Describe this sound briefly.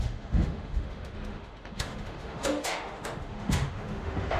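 Airsoft gunfire in a game.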